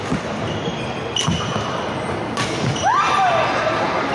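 Badminton rackets striking a shuttlecock in a rally: two sharp hits about a second apart, the first the louder, with sneakers squeaking on the wooden court. Just after the second hit comes a short high sound that rises and then falls in pitch.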